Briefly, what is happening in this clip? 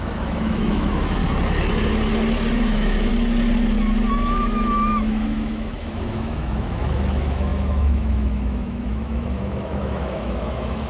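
Road traffic on a city street.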